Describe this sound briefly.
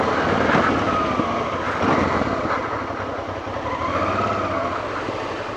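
Honda Transalp 650's V-twin engine running under way on a dirt track, its revs rising and falling, with wind and tyre noise mixed in.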